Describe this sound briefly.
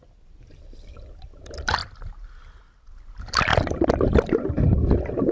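Water gurgling and rushing around an underwater action camera as a freediver moves, with bubbles passing the lens.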